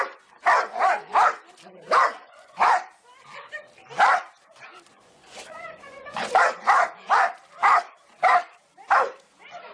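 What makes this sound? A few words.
dog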